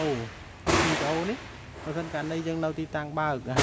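Kubota M7040 tractor's gear-shift levers moved by hand through their gates, two sharp clacks: one about a second in and one near the end.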